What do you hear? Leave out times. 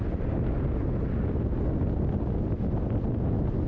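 Steady road and wind noise of a car travelling at highway speed, a constant low rumble and hiss with no breaks.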